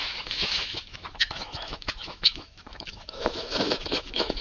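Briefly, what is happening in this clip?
Close-miked eating sounds: noodles slurped from a bowl of spicy soup and chewed, with many small wet mouth clicks.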